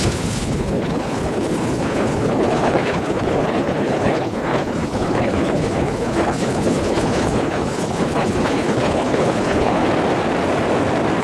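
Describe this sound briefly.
Storm surf breaking and rushing up a sand beach, with strong wind buffeting the microphone; a loud, steady rumble.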